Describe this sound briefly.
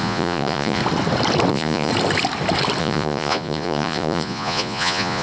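Floodwater at a leaf-blocked roadside drain splashing and sloshing unevenly, in irregular surges.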